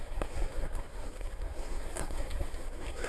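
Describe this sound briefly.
Close-up chewing and mouth clicks of a person eating chicken biryani by hand.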